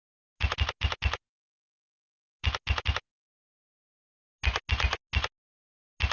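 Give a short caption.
Typing on a computer keyboard: rapid keystroke clicks in irregular bursts, some long and dense, some just a few keys, with silent pauses between them.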